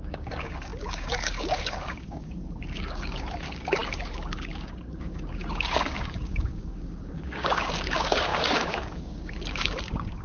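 A person's feet in sandals wading through shallow river water, sloshing and splashing in about five separate bursts over a steady low rumble.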